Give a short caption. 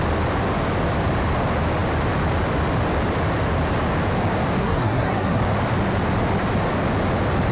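Radio-controlled P-51 Mustang model in flight, heard from its onboard microphone as a steady, loud rush of wind and propeller noise, with a faint motor tone under it.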